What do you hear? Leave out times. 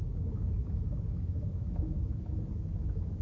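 Deep, rumbling ambient soundtrack drone that swells slowly in loudness, with faint sustained tones above it.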